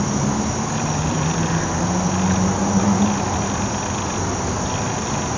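Steady high-pitched insect drone, with a louder, wavering low hum underneath that swells in the middle.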